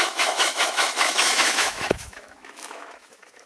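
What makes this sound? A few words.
drywasher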